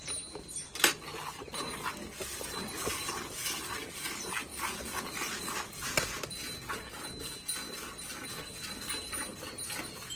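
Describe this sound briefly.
A cow being milked by hand: streams of milk squirting into a steel bucket in a steady run of short spurts.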